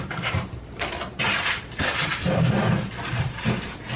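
Rummaging through things in a cabinet under a bathroom sink: irregular rustling and knocking as items are shifted around.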